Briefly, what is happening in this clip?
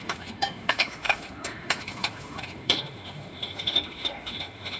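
Metal tongs clinking and scraping against a pot as pork chops are turned in hot oil, with the meat sizzling.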